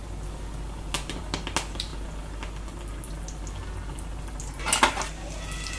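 Bajji fritters frying in a kadai of hot oil with a steady low sizzle, while metal tongs clink and scrape against the pan several times, the loudest clatter about five seconds in.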